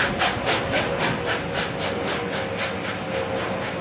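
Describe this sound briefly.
Three-cylinder steam locomotive 60163 Tornado pulling away with its train, its exhaust beating in a quick, even rhythm over the rumble of the coaches, with a steady high tone throughout.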